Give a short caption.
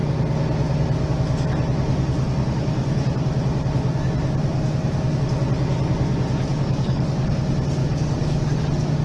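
Engine of a 2008 Mercedes-Benz Citaro G facelift articulated bus idling, a steady low drone.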